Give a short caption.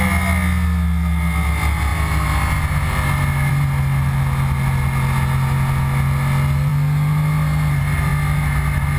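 2009 Yamaha R1's crossplane inline-four running hard on track, heard from the rider's seat under a rush of wind.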